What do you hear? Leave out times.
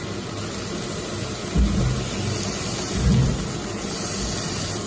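A metal fork whisking eggs in a bowl, with light clicks against its side.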